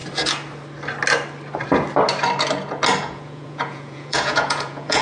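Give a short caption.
A ratchet wrench clicking as it works the clamping bolts of a sheet-metal bending brake, with irregular sharp metallic clinks and clanks of steel tools and bars being handled. A steady low hum runs underneath.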